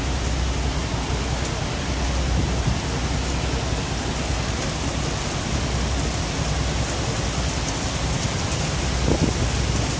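Heavy rain falling steadily, with a low rumble underneath. A few closer, sharper drop taps come near the end.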